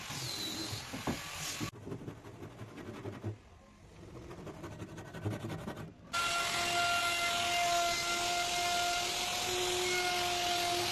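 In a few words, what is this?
router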